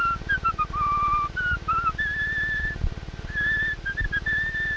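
A man whistling a short tune: clear held notes joined by slides, several of them stepping up and down. The tune is heard through a 1925 optical sound-on-film test recording, with a steady low rumble beneath it.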